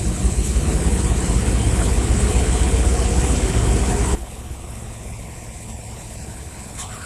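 Heavy road-resurfacing machinery engines running, with a slowly rising engine tone. About four seconds in the sound drops abruptly to a quieter, steady engine hum.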